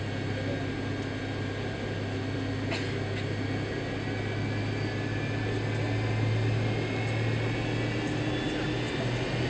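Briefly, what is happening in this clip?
McDonnell Douglas MD-80's rear-mounted jet engines heard from inside the cabin, spooling up for takeoff. The engine noise grows steadily louder.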